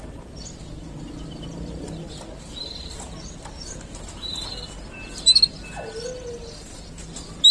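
Canary giving two short, high chirps, one about five seconds in and one near the end, over a quiet background with faint scattered bird notes.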